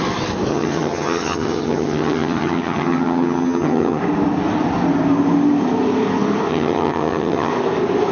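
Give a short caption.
A pack of late model stock cars' V8 engines racing around a short oval track. The engine note rises and falls in waves as the cars accelerate and lift through the turns.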